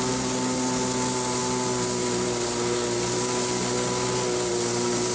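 1993 Kawasaki 650SX stand-up jet ski's two-stroke twin engine running at a steady speed under way, with a constant pitch and the hiss of the water and spray beneath it.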